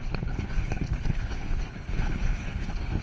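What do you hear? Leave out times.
Mountain bike rolling over a loose gravel-and-dirt trail: the tyres crunch over the stones with a continual patter of small clicks and rattles, over a steady low rumble.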